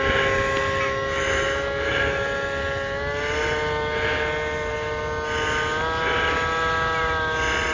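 Distant whine of an F6F Hellcat foam model plane's electric motor and propeller in flight, faint and steady, stepping up in pitch twice as the throttle is opened, then dipping and climbing sharply near the end.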